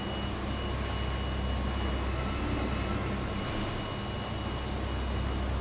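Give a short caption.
Electric air blowers running steadily, a constant low drone with a thin steady whine, mixed with the rush of air bubbling up through the water of a sewage aeration tank in a membrane bioreactor plant.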